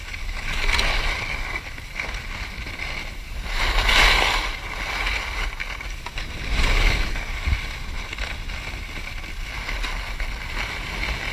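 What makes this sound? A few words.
skis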